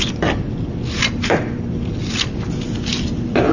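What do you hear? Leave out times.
Scissors cutting construction paper: about a dozen short, unevenly spaced snips as thin strips are cut from the sheet.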